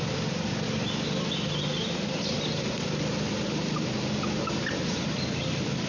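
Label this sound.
animal calls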